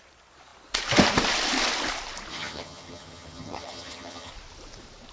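A big splash into water, starting suddenly about a second in, followed by sloshing and bubbling that fades away over several seconds.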